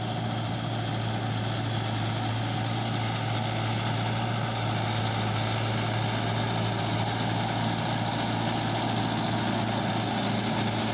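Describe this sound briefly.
Mahindra Yuvo 575 DI tractor's 45 hp diesel engine running steadily while it pulls a rotavator through wet paddy mud, with a deep steady hum, growing gradually louder as the tractor comes closer.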